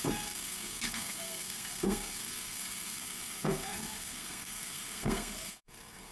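Chopped red onions sizzling in hot oil in a metal pot, stirred with a silicone spatula that knocks against the pot about five times, roughly every second and a half. The sizzle cuts out for a moment near the end and comes back quieter.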